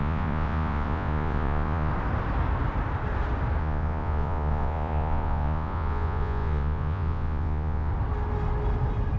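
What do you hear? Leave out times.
Steady rumbling running noise of a moving vehicle, with a faint whine that comes and goes.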